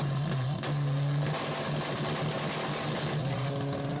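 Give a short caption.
Drag-race car engine revving.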